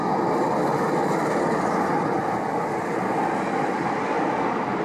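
Boeing 737-800's CFM56-7B turbofan engines running as the jet passes close by on landing: a steady rushing noise that fades slightly toward the end.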